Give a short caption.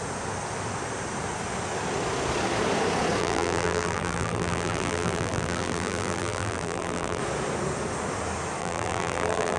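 Road traffic: a steady rushing noise with cars passing one after another, each swelling and fading, a low engine hum showing in some of them.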